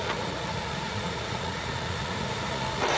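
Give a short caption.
Makita sliding compound miter saw running with its blade spinning free.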